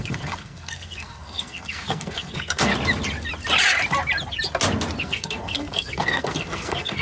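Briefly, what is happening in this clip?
Domestic hens clucking and calling, with a few sharp knocks and rattles from a wire-mesh cage door being opened.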